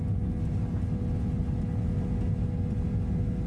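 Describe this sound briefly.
Steady cabin noise inside a Boeing 737-900ER: a low, even roar of its jet engines and airflow.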